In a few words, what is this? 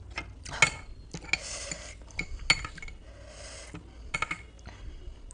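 spoon and bowl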